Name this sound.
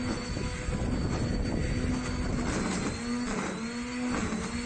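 string trimmer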